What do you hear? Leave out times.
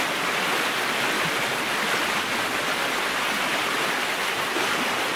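A river flowing steadily, an even rush of running water.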